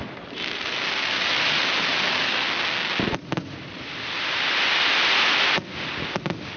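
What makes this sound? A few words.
fireworks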